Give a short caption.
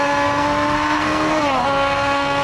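1999 Yamaha R1's 998 cc inline-four engine heard onboard at racing speed.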